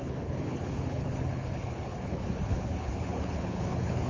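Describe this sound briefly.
An engine running with a steady low hum.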